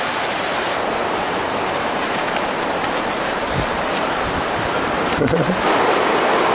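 Steady outdoor hiss with an insect trilling as a faint, high, evenly pulsing tone from about a second in. About five and a half seconds in comes a quick cluster of loud low thumps.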